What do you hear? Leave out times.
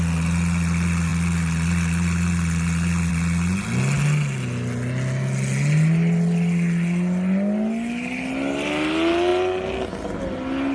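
Lamborghini Aventador LP700-4's V12 through an Armytrix valved exhaust, idling steadily with a low drone.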